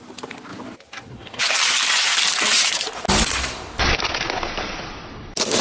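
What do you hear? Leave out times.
A series of objects crushed under a car tyre in short clips that cut abruptly one to the next: hard plastic and candy cracking and crunching, the foil and plastic capsules of Kinder Surprise eggs crackling, with a couple of sharp snaps, and a plastic toy bursting and squirting liquid.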